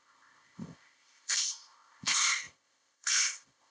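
A kitchen knife cutting through a head of fresh cabbage: a few sharp, crisp cracks as the leaves split, the loudest about two and three seconds in, with a low knock about half a second in.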